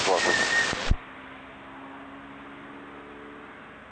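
Air traffic control radio: a hissing transmission with a brief snatch of speech and a short steady beep, ending about a second in with a loud click as the transmission cuts off. A faint hum then fades away.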